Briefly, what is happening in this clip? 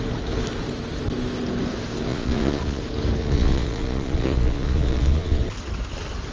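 Wind buffeting the microphone over choppy sea water.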